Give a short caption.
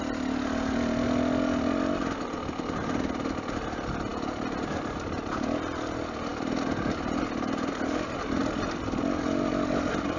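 Dirt bike engine running at low revs with repeated throttle blips, the pitch rising and falling, as the bike climbs slowly over a rocky trail, with some clatter over the rocks.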